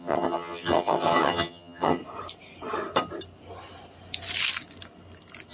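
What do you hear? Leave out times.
Scattered clinks and knocks of kitchen glassware being handled: a spoon in a glass measuring cup of salt brine and a glass swing-top jar. A few of the clinks ring briefly.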